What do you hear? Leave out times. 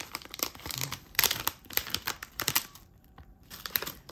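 Plastic wrapper of a convenience-store gummy candy package crinkling and tearing as it is handled and opened, in irregular crackly bursts.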